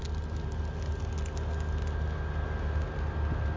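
Brush pile burning in an open pit, with scattered faint crackles over a steady low rumble.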